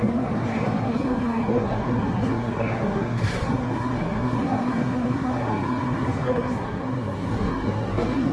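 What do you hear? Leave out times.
Interior of a local train on the Uetsu Main Line running steadily at speed.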